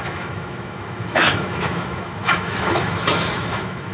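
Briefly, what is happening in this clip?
Metal-framed folding stool handled and set down on the floor.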